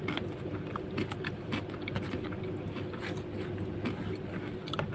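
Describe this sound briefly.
Close-up eating sounds: chewing and biting, with a plastic spoon scraping and clicking against rice and the paper food wrapper in irregular strokes. A steady low hum runs underneath.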